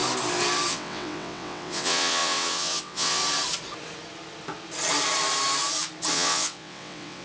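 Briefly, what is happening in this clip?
Cordless drill boring holes into a solid pine tabletop.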